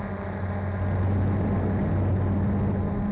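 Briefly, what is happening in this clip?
Small camera drone's electric motors and propellers running steadily in flight, a loud hum with a few whining tones that drift slightly in pitch, mixed with rushing air noise.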